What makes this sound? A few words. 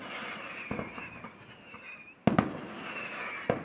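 fireworks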